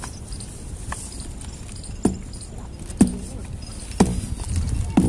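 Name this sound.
hose flange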